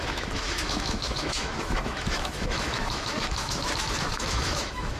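Footsteps and rustling through dry grass and weeds, heard as a dense run of quick, irregular crackles and ticks.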